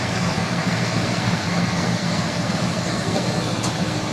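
Off-road vehicle engines running steadily at low revs, a low drone.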